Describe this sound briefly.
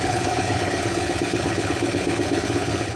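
Sewing machine running at speed for freehand machine embroidery, stitching a leaf fill while the fabric is moved by hand.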